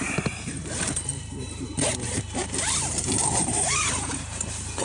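Rustling of nylon tent fabric and sleeping gear, with irregular scrapes and clicks as someone rummages for things inside a small tent.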